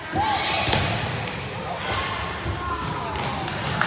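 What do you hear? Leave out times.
Referee's whistle blowing for the serve.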